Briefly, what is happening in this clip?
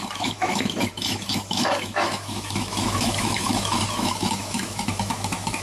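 Eggs being beaten by hand in a bowl.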